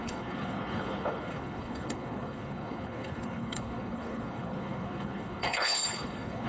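A wrench working on a steel shaft coupling half to slide it along the drive shaft: a few light metal clicks, then a short burst of ringing metal-on-metal clanks about six seconds in.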